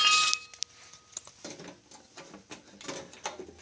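A sharp metallic clink right at the start that rings on for about a second, followed by faint handling noises and small clicks and knocks.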